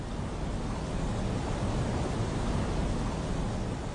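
Tsunami floodwater surging through a town: a steady, dense rushing rumble, heaviest in the low range, that swells in over the first half second.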